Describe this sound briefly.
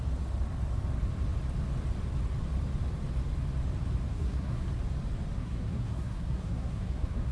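Propeller plane's engine drone heard from inside the cabin, steady and low.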